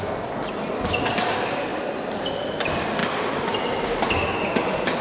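Badminton hall ambience: rackets hitting shuttlecocks in sharp, irregular cracks from several courts, with brief high shoe squeaks on the court floor and a murmur of voices underneath.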